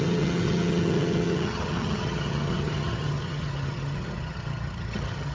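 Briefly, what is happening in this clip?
Honda Monkey minibike's single-cylinder four-stroke engine running freshly after a valve adjustment.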